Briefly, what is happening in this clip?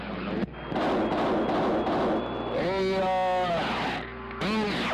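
CB radio receiver on AM: static hiss swelling after one station unkeys.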